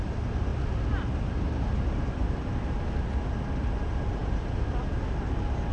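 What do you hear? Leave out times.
Steady rumble of city traffic with a deep low hum and no distinct events.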